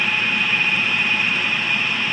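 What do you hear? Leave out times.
HO scale model diesel locomotives running on the track, giving a steady high-pitched electric whine with a hiss of wheel and track noise.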